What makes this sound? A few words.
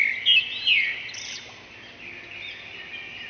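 cockatiel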